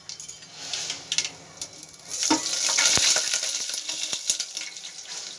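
Whole spices, dried red chillies and bay leaves sizzling and crackling in hot oil in a steel pot: the tempering (tadka) for dal. The hiss swells much louder and denser about two and a half seconds in.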